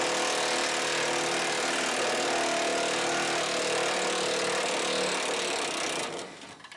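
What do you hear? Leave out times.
Clicks and clanks of a ratchet and socket working a truck bed-mount bolt through a long extension bar.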